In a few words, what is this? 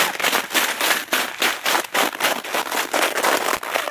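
footsteps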